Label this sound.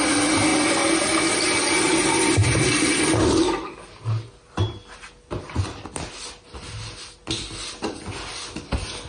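water tap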